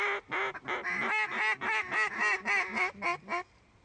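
Duck call blown close by, a rapid run of quacks at about five a second that quickens slightly and stops about three and a half seconds in; a new run of quacks starts right at the end.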